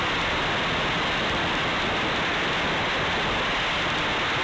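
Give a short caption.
Loud, steady hiss from the audio channel of an analog FPV video downlink, as recorded by the ground receiver.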